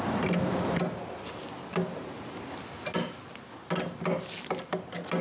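Scattered clicks and light metal knocks from a wrench being fitted to and worked on the bolts of a power steering pump and vacuum pump assembly, about ten in all at uneven spacing, bunched closer together in the second half.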